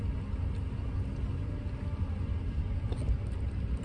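Steady low rumble of a car heard from inside its cabin, as of the car idling, with a faint steady hum over it. A few faint light clicks about three seconds in.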